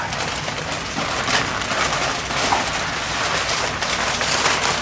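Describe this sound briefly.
Aluminium foil crinkling and rustling continuously as several sheets are pressed and folded by hand over cups and plates, a dense crackle of many small crinkles.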